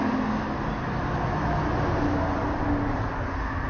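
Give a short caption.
Road traffic.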